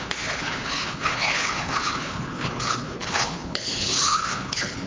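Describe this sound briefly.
Metal spoon scraping and stirring thick chili sambal paste around a wok in irregular rasping strokes.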